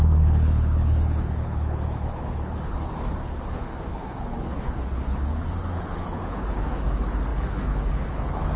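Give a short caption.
Steady city road traffic: cars and buses running on an elevated road and the street below.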